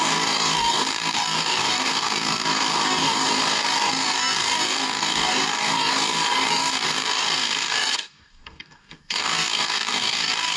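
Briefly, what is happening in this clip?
A power tool's motor running steadily at full speed.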